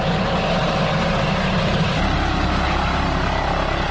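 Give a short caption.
Airbus ACH145 five-bladed twin-turbine helicopter hovering low: steady turbine whine and main-rotor noise, with the Fenestron ducted tail rotor.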